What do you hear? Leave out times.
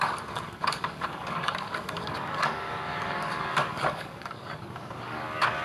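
Sharp clicks and knocks from handling an air-conditioner indoor unit's wiring, plastic connectors and casing with a screwdriver, about eight of them spread out.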